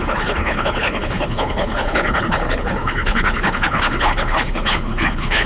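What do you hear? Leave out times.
French bulldogs panting rapidly and steadily at close range.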